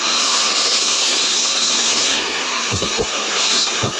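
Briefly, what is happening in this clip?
Handheld hair dryer blowing steadily on high, a loud even rush of air, as it dries and straightens long hair over a brush.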